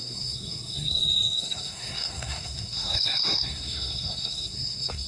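Insects chirping in a steady, high, pulsing trill, with three short louder chirps about three seconds in, over a low rumble.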